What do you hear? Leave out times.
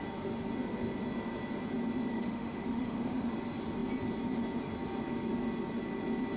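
A steady machine hum with a thin high whine, unchanging throughout, with a few faint crackles.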